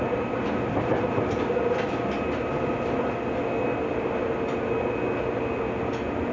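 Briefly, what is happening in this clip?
Seibu 2000 series electric train heard from inside the carriage, running steadily with clicks from the rail joints.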